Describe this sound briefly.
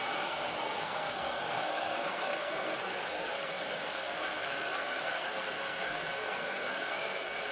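Handheld hair dryer running continuously, blowing on a wet dog's coat: a steady rushing hiss with a faint motor whine.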